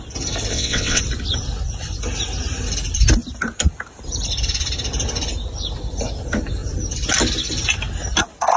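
Spanner clicking against the rocker arm adjuster lock nut on a Triumph Spitfire's valve gear as the nut is tightened back up after setting the valve clearance. A few scattered sharp metal clicks, with birds calling in the background and a brief louder harsh sound near the end.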